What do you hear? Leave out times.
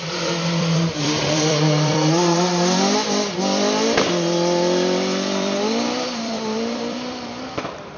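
Opel Kadett C hillclimb race car's four-cylinder engine revving hard as it accelerates up the hill, its pitch climbing and dropping back with each quick upshift.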